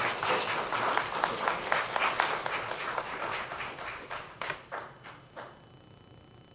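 Audience applauding, with dense clapping that thins out about five seconds in to a few last scattered claps, then stops.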